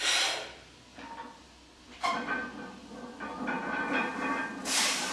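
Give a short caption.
A weightlifter taking a series of sharp, forceful breaths, about nine of them, while bracing over a heavily loaded barbell before a conventional deadlift.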